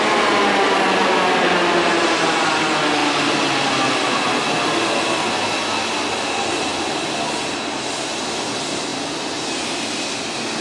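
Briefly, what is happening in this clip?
Hankyu 1000 series train's IGBT-VVVF inverter and permanent-magnet synchronous motors whining as it brakes into the station.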